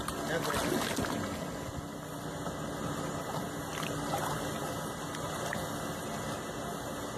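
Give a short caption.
Shallow lake water lapping and trickling in the shallows.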